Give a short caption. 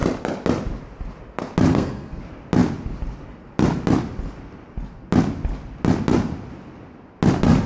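Aerial fireworks shells bursting in quick succession: a dense run of sharp bangs, each trailing off in echo. A few bangs come first.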